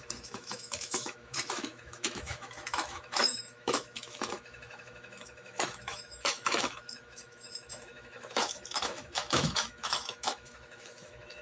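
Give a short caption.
Hands packing away an alarm padlock and its parts: irregular clicks and taps of small hard plastic and metal pieces, mixed with the crinkling of plastic packaging.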